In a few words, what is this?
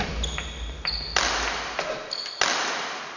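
thuds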